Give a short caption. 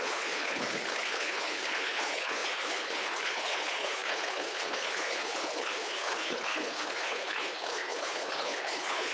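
Audience applauding steadily, a dense, even clapping without letup.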